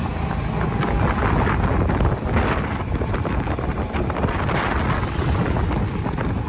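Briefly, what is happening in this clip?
Wind buffeting the microphone: a loud, steady rush with a heavy low rumble.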